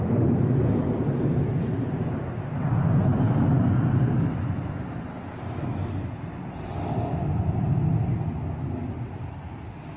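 Jet airliner passing overhead, its engines making a deep, noisy rumble that swells and ebbs and fades near the end.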